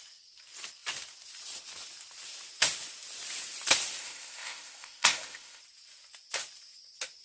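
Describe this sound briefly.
Machete chopping through bamboo stalks and undergrowth.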